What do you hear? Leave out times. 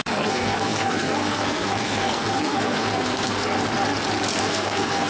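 Mushroom and cheese curry simmering in a pan, a steady bubbling hiss with small crackles.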